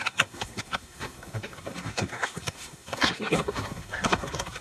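Irregular small clicks, taps and rustling from hands working among the plastic dashboard parts around the instrument cluster, with a few sharper knocks about three and a half seconds in.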